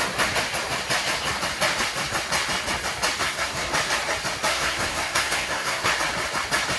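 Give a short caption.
Train running at speed: a steady, fast run of beats over a continuous hiss.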